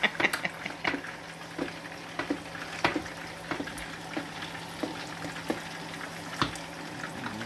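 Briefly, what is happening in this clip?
Chicken leg quarter cooking in a shallow pool of hot oil and sauce in an electric skillet, bubbling and sizzling steadily.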